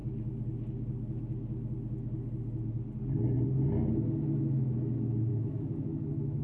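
Exhaust of a 5.3 L V8 running through a Flowmaster 40 single-in, dual-out muffler and 3.5-inch tips: a steady, deep exhaust rumble. About halfway through it grows louder and holds there.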